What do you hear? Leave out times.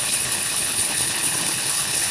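Band saw running with a steady hiss as its blade cuts a wooden hammer-handle blank along a curved line.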